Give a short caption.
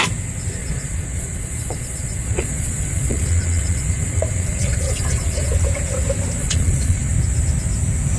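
Portable gas canister stove burning under a cook pot, a steady low rush, with a few sharp clicks and knocks of the metal pot and lid being handled.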